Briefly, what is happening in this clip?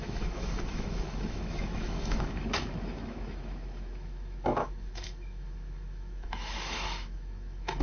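Kitchen sounds of making a hot drink.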